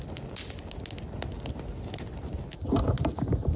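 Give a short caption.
A dog nosing and digging in crusty snow: a string of sharp, irregular crunching snaps.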